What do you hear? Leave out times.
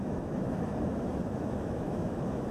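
Steady rushing road and wind noise inside a car cruising at highway speed, with wind buffeting the microphone.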